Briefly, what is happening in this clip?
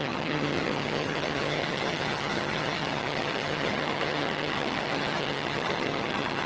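Freight cars of a passing Conrail train rolling by: steady wheel-on-rail noise that holds at an even level throughout.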